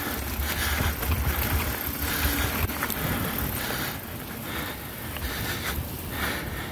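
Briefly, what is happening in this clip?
Mountain bike with a 1x11 drivetrain being ridden along a dirt singletrack: tyres rolling over the dirt, with scattered clicks and rattles from the bike. Wind on the microphone adds an uneven low rumble.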